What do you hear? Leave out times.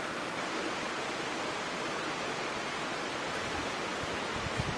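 Steady, even hiss of outdoor background noise.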